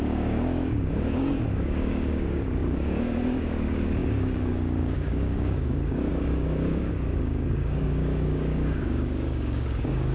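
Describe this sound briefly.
Honda Africa Twin CRF1100's parallel-twin engine running loud as the motorcycle is ridden off-road, its pitch rising and falling with the throttle.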